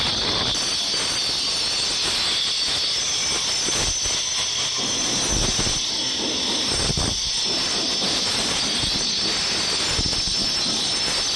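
Handheld angle grinder running continuously against the edge of a stone slab, a steady high-pitched grinding whine.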